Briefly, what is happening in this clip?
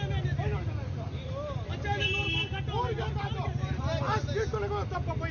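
Several men talking over one another outdoors over a steady low engine rumble.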